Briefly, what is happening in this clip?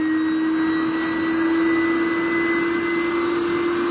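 Electric air pump running steadily as it inflates a vinyl paddling pool.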